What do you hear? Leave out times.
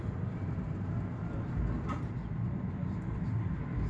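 Tram running along its track, heard from inside the driver's cab: a steady rumble of motor and steel wheels on rails.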